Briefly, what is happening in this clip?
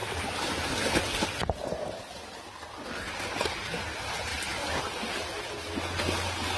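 Water splashing and churning as a mass of large fish thrash at the surface inside a net being drawn closed in shallow water.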